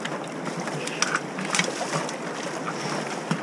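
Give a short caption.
Steady wind and water noise out on the water.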